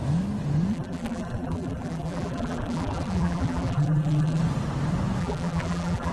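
Low, wavering drone of a motor yacht's engines as it cruises slowly through the marina channel, with wind buffeting the microphone.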